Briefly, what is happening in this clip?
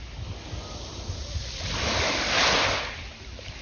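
Small waves breaking on a pebble beach and washing back over the stones.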